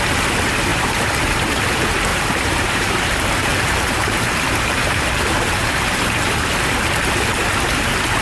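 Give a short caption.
Heavy mountain stream running, a steady, unbroken rush of water.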